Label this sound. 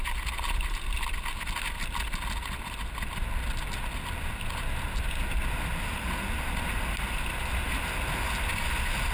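bicycle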